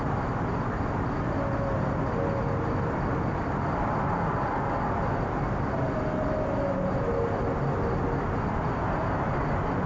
Soundscapes > Urban
Night Ambience with Distant Funfair
Recorded from a balcony in a quiet residential area with a Zoom H6 Essential. You can hear a distant funfair in the background, occasional dogs barking, some light traffic, and the gentle sound of a cool night breeze. A calm but lively night atmosphere.
carnival, funfair, town